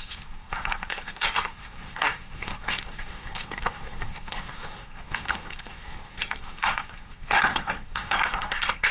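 Irregular sharp clicks and knocks of hard parts being handled in an engine bay as a throttle body is worked loose and pulled free.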